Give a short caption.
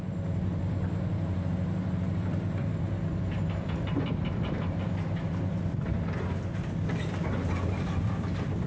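Diesel engines of high-reach demolition excavators running steadily.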